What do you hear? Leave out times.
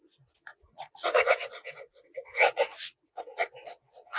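Fountain pen nib scratching across paper as cursive is written: quick irregular strokes in short groups, with brief pauses between words.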